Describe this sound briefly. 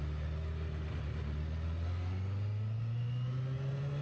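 Honda CBR1000RR's inline-four engine under way on the road.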